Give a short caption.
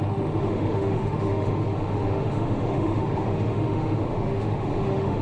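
Tractor engine running steadily under load while pulling a ripper through the ground, holding an unchanging pitch.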